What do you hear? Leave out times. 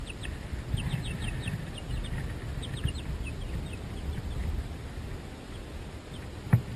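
Young Light Sussex chicks peeping.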